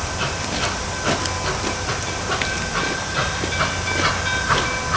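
Nickel Plate Road 2-8-4 Berkshire steam locomotive No. 765 working slowly toward the crossing, its exhaust chuffing in an even beat of about three a second with a steady hiss of steam. A thin, high, steady tone joins about two and a half seconds in.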